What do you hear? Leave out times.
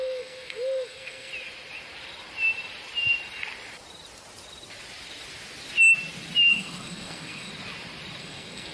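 Nature ambience: birds chirping in short sharp calls, mostly in pairs, with low two-note hooting calls a few times, over a steady insect hiss.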